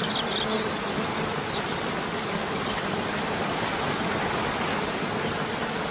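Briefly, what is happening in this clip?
Steady rushing hiss of water cascading down a tiered waterfall into a pool.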